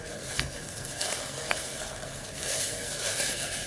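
Wet ground chicken mince being scraped and spooned onto a ceramic plate: a continuous moist hissing, squelching noise with a few light clicks.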